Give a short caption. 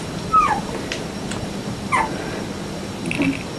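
Two-week-old black Labrador retriever puppy whimpering.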